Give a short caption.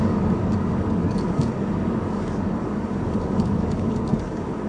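Steady road and engine noise of a car driving, heard from inside the cabin.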